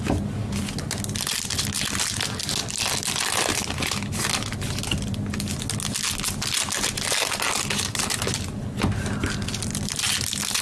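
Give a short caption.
Plastic trading-card packaging crinkling and tearing in irregular bursts, with a few short pauses, as card packs and wrappers are handled and opened.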